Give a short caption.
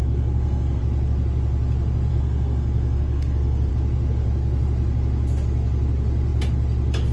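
Orion city bus engine idling, heard from inside the cabin.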